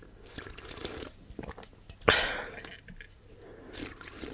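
A person drinking a fizzy energy drink from an aluminium can, close to the microphone: soft sipping, wet mouth clicks and swallowing. One louder sudden sound comes about two seconds in and fades over about a second.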